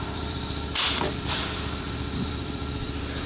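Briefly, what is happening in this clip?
Rivet squeezer setting rivets in an aircraft wingtip rib.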